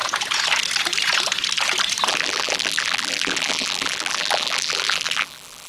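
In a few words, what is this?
fountain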